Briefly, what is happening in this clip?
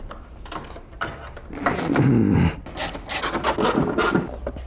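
Hand work on a car's front-end plastic trim and fasteners: scattered knocks, clicks and rubbing as parts are handled and fitted.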